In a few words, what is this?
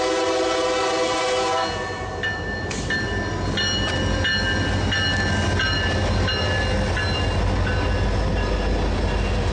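freight train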